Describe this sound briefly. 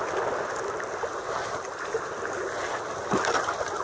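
Sea water washing and sloshing against rock in a narrow sea gully, with small splashes and drips from kayak paddle strokes.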